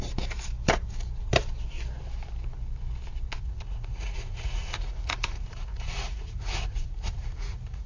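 Small paper cards being slid and pushed into the card slots of a fabric-lined zip-around wallet: soft rustling and paper-on-fabric scraping with a few sharp clicks and taps, over a steady low hum.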